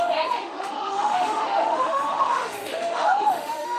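Many voices at once: a congregation praying aloud together, a steady overlapping din of speech with no single voice standing out.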